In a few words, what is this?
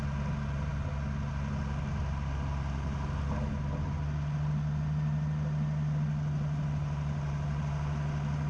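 vehicle engine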